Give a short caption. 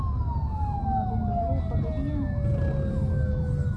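Emergency vehicle siren giving one long wail that slowly falls in pitch, as if winding down, over a steady low rumble of engine and road noise.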